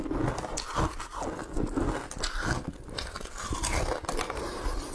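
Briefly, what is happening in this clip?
Hard ice being bitten and crunched between the teeth, a dense, unbroken run of crackling crunches, picked up close by a clip-on microphone.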